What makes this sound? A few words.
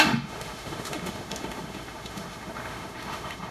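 cooking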